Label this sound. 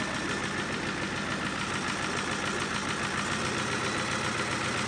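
diesel engine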